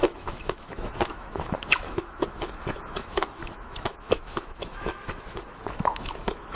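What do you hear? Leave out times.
Close-miked biting and chewing of a frozen ice cream bar on a stick.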